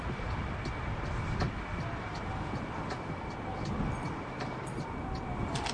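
Steady low rumble of city traffic with scattered sharp clicks, several in quick succession near the end.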